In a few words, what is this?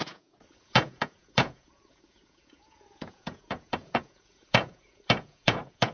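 wood striking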